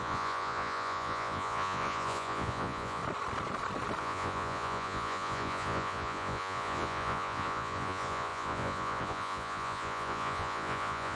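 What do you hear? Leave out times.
Steady running noise of a moving passenger train heard from an open coach doorway, with wheels on the rails and rushing air.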